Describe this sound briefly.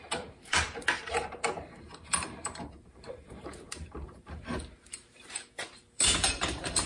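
Heavy steel C-clamps being unscrewed and lifted off a glued laminated handle blank, with irregular clanks and knocks as they come off and are set down.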